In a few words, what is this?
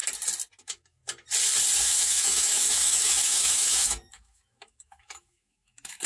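power ratchet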